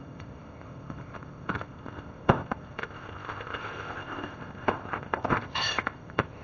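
Plastic cooler box being handled: a string of knocks and clicks from its lid and contents, with a short quick rattle about five seconds in, as a freshly caught small mackerel is put away.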